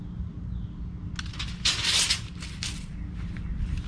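A burst of rustling and clicking from about one and a half to three seconds in, loudest around the two-second mark: close handling noise as the tape measure is worked and carried up to the camera. A steady low hum sits underneath throughout.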